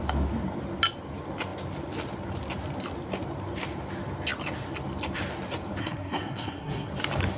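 Close-up eating sounds: chewing and mouth noises with small scattered clicks and knocks from hands and utensils on glass dishes, one sharper clink about a second in, over a steady background hum.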